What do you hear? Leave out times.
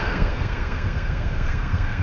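Wind buffeting the microphone of a camera carried on a road cyclist at speed, a steady low rumble.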